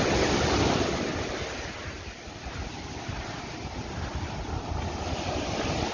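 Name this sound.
ocean waves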